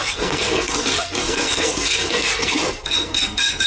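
Close-miked eating: noodles slurped and chewed off a plate, with chopsticks clicking against the dishes. The clicking gets quicker near the end.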